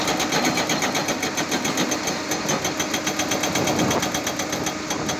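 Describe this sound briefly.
Everdigm EH24 hydraulic rock breaker hammering in a rapid, even rhythm over the steady drone of the carrier machine's engine.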